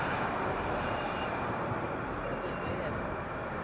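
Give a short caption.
Street traffic on a downtown road.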